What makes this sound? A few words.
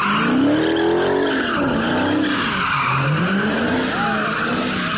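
car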